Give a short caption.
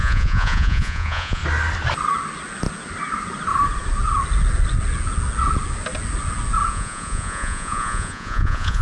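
Crows cawing again and again in short calls.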